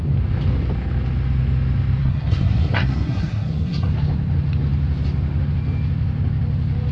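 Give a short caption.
Double-decker bus heard from the upper deck: a steady low rumble with a drivetrain whine that rises and falls in pitch as the bus speeds up and slows down.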